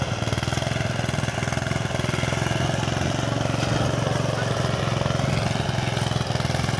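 A farm machine's engine running steadily with a fast, even beat.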